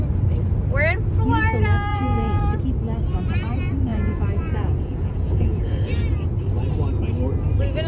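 Steady low road rumble inside a moving car's cabin, with voices over it. About a second in, a high voice slides up and holds a long sung note for a second or so.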